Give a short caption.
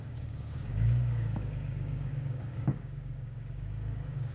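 Jeep Cherokee XJ engine idling at crawling pace, swelling in several short throttle bursts as the Jeep climbs over and drops off a stack of old tyres.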